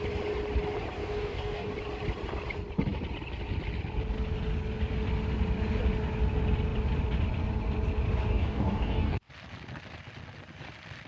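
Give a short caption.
Wind rush and rolling rail noise through the open window of a moving JNR 185-series train.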